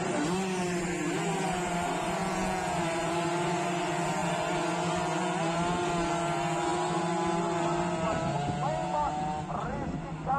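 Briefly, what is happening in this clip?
Two-stroke Yamaha F1ZR race motorcycles running at high revs, their engine pitch rising and falling as they accelerate and pass.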